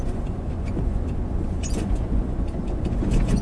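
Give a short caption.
Cabin noise of a Lexus GX460 driving over beach sand: a steady low rumble of engine and tyres, with light rattles and ticks scattered throughout.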